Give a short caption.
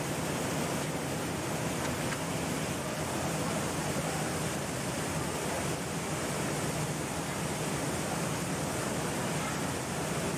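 Rice-milling machinery running: a loud, steady noise with a low hum underneath.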